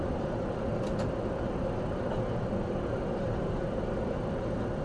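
Steady road and engine noise of a vehicle cruising at about 60 mph, heard from inside the vehicle, cutting in abruptly a moment in. Two faint ticks about a second in.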